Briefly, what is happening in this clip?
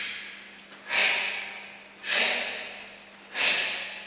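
Karate kata: about twenty sharp snaps, one with each strike or block, each ringing briefly in the hall.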